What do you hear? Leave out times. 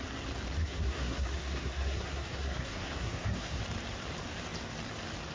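Heavy rain falling into a shallow puddle: a steady, dense patter of drops splashing on water.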